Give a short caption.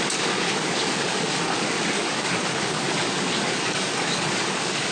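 Hailstorm with heavy rain pouring down.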